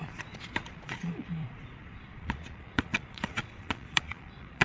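A small hand digging tool jabbing and scraping into dry soil: a string of short, sharp knocks at an irregular pace.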